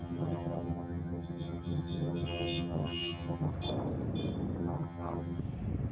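Horns beeping in a busy street: two short beeps about two and a half seconds in, then two shorter, higher beeps from another horn about a second later. Underneath, a motor vehicle engine runs steadily amid street traffic noise.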